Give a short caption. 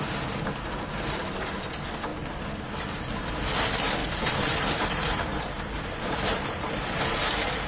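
Hailstones pattering against a window pane: a dense, steady rattle of many small impacts on glass, swelling now and then into brief heavier flurries.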